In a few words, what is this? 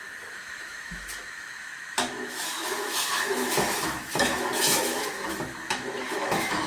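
spoon in saucepan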